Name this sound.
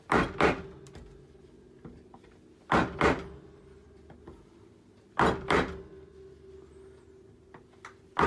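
carving mallet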